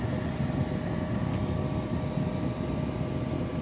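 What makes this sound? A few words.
vacuum cleaner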